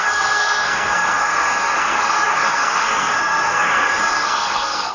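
Handheld hair dryer running: a steady rush of air with a constant motor whine, switched off about five seconds in, the whine falling as it winds down.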